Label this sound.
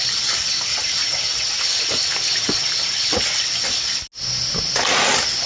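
scraping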